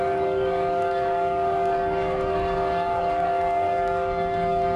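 Outdoor tornado warning siren sounding a steady, unbroken tone, several pitches held together.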